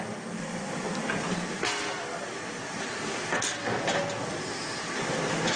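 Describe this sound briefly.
Hot oil sizzling in a large metal cooking pot while a long metal ladle stirs and scrapes it, with sharp clanks of the ladle against the pot now and then.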